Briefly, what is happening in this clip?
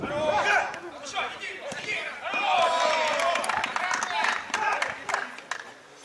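Footballers shouting and calling to each other during play, with several short thuds of the ball being kicked.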